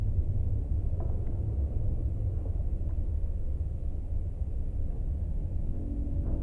Just another abandoned metallic watertower in my sound collection. Wind moves some element of stairs...